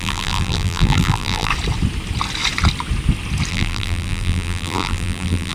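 Single-cylinder diesel engine of a two-wheel hand tractor running, bogged down in deep mud, with water and mud sloshing around the cage wheels.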